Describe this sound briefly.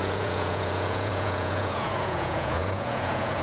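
Modified pulling tractor's engine running hard under load as it drags the weight sled.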